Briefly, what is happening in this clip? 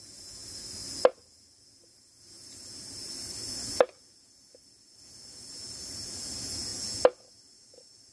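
Heavy knife chopping a snake into pieces on a wooden board.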